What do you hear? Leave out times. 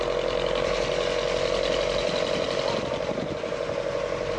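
Engine and road noise of a moving vehicle heard from inside it: a steady buzzing drone with a held whine.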